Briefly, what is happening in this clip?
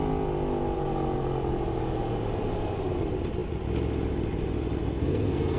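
Aprilia RSV4's V4 engine running through an SC-Project full-system exhaust, heard from on board while riding. The engine pitch mostly drifts gently as the bike cruises.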